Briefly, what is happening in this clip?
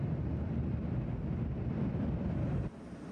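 Shinkansen bullet train running at speed, heard from inside the cabin as a steady low rumble and rush.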